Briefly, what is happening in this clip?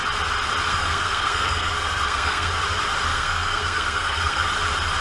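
Wind rushing past a camera mounted on an MDM-1 Fox glider in flight.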